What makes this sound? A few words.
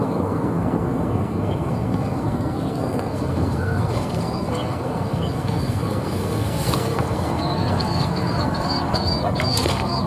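bird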